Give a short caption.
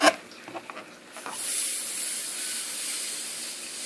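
Air hissing steadily out of the neck of an inflated balloon as it deflates and shrinks around a cell phone.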